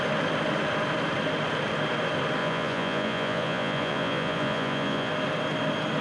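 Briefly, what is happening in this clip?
Kenwood food processor motor running at full speed, its blade grinding roasted peanuts into a thick paste; it starts suddenly and runs steadily with a faint high whine.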